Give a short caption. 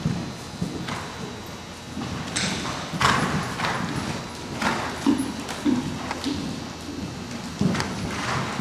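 Horse cantering on a dirt arena footing: hoofbeats in an uneven rhythm, a few landing louder than the rest.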